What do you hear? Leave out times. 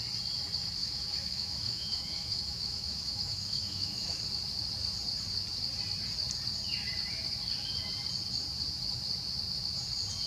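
Steady high-pitched insect chorus, unbroken throughout, with scattered short chirps over a low rumble.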